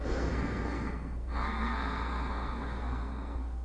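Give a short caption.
A woman's deep, audible breathing as she holds downward-facing dog.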